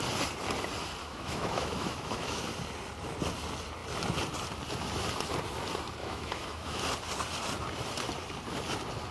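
Footsteps crunching and rustling in dry fallen leaves, irregular and repeated throughout, over a steady low hum.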